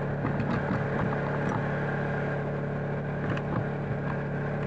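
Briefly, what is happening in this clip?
A steady machine hum holding several even pitches, with scattered light taps and clicks of a bronze thru-hull fitting and a metal rod being handled in its hole in the hull.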